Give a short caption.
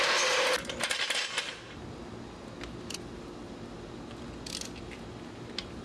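Floor jack and wheel wrench at work as a car wheel is taken off.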